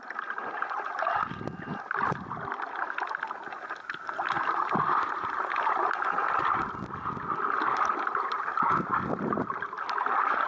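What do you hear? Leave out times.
Muffled underwater noise from seawater moving around a camera held under the surface.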